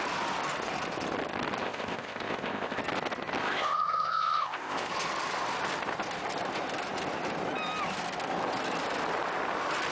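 Rushing wind and rumble from a Ring of Fire looping fairground ride as it swings through its loop. About three and a half seconds in, a short high cry rises and holds, likely a rider's shriek.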